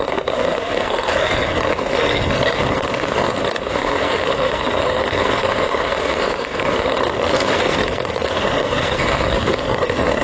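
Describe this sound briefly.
Traxxas E-Maxx electric RC monster truck driving fast over grass, heard from a camera mounted on the truck: a steady rattle of drivetrain and tyres, with the electric motor whine rising in pitch as it accelerates several times.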